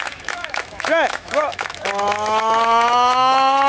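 Spectators clapping in a steady rhythm, with short vocal calls. About two seconds in, a long held note begins and slowly rises in pitch, carrying on over the clapping.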